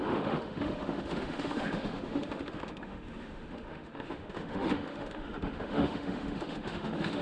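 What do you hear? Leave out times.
Mountain bike riding down a rough, rocky dirt trail: tyres crunching over loose gravel and rocks, with the bike rattling and clattering over the bumps.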